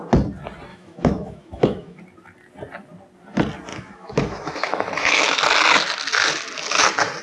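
Velcro (hook-and-loop) strip on a convertible soft top's rear curtain being pulled apart: a rasping rip lasting about two and a half seconds in the second half. A few sharp clicks come before it as the curtain is worked loose.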